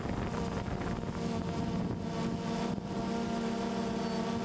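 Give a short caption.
A DJI Phantom quadcopter's four electric motors and propellers whine steadily at a constant pitch, heard close up from the camera mounted on the drone.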